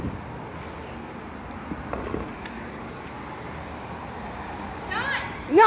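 A steady background hiss with a thump at the start. Near the end a person's voice calls out loudly and briefly, with a sliding pitch.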